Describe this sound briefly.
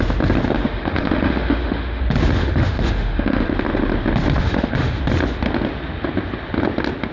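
Display fireworks: aerial shells bursting in rapid, overlapping bangs with crackle.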